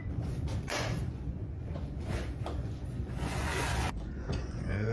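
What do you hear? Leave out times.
Kitchen handling sounds.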